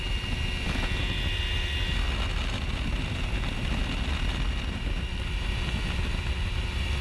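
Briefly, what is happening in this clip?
Ultralight aircraft engine and propeller running steadily at cruise, heard from on board, with heavy wind rush on the microphone. A steady hum and a faint high whine ride over the rumble.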